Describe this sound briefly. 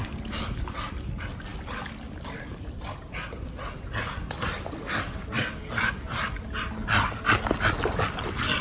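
Pit bulls yipping, whimpering and barking excitedly in play.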